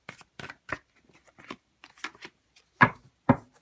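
Tarot deck being shuffled by hand, a run of quick soft flicks and clicks of cards. It ends with two cards dealt out, two louder snaps about half a second apart near the end.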